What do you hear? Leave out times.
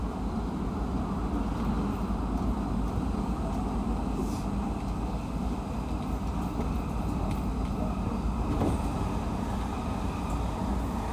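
Running sound inside a JR East 209 series (1000 subseries) electric train's motor car: a steady rumble of wheels on rail and the running gear.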